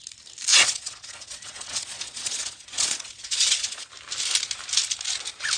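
Nylon tent fabric and a tent-pole bag rustling and crinkling as they are handled, in a series of swishes, the loudest about half a second in.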